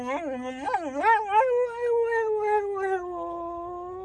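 Dog howling: a second and a half of quick rising-and-falling whines, then one long howl held on a single pitch that slowly sinks and turns up again near the end.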